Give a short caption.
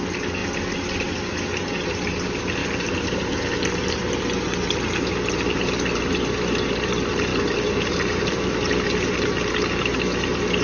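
Water trickling and splashing down an epoxy-sealed foam rock waterfall into an aquarium in a steady, even stream, with a steady low hum underneath.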